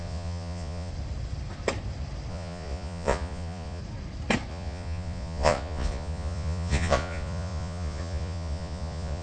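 Staged mock combat: a long-hafted axe and a sword knocking against each other and against a round shield. There are six sharp knocks spread about a second apart, the last two coming in quick succession, over a steady low background rumble.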